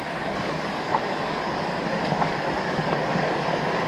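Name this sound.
creek water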